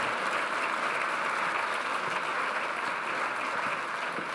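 A large seated audience applauding steadily in an auditorium, a dense sound of many hands clapping together that eases slightly near the end.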